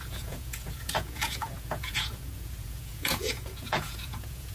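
A handful of faint, scattered clicks and taps as a thumb works open a small plastic vent flap on a 1/6-scale robot figure, the sharpest click about three seconds in.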